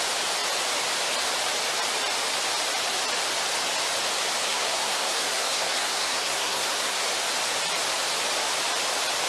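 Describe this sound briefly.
Steady rushing of the Brooks River running below the falls: an even hiss of water with no breaks or changes in level.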